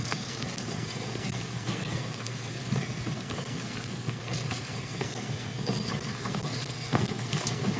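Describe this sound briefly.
Auditorium crowd ambience from a large standing audience: a steady rustle and shuffle with scattered light taps, clicks and footsteps.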